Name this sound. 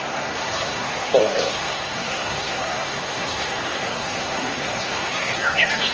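bird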